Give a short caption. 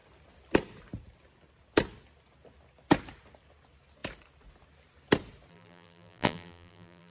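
Double-bit axe splitting firewood rounds.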